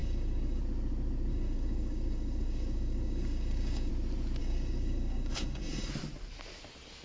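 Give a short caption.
Fiat Grande Punto's engine idling, heard from inside the cabin as a steady low rumble.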